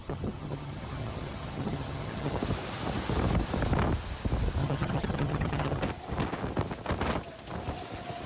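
Hurricane-force wind gusting hard, buffeting the microphone, with wind-driven rain. The gusts build about one and a half seconds in and stay strong, then the sound drops away sharply near the end.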